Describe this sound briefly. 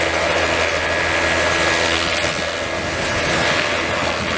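Crop-spraying helicopter with a two-blade main rotor running close by, loud and steady, as it settles from a low hover onto the flatbed of its nurse truck and keeps running there with the rotor turning.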